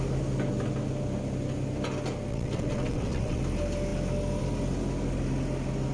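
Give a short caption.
Sumitomo S265 hydraulic excavator's diesel engine running steadily under digging load, with a held whine above the engine hum. Scattered short knocks and scrapes come from the steel bucket working through soil and stones.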